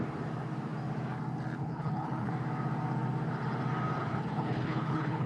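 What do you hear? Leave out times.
Diesel locomotive hauling a passenger train.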